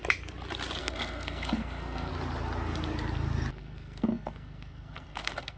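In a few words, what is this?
plastic bag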